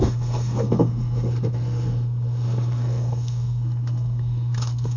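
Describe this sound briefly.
A sealed cardboard trading-card box being handled on a table.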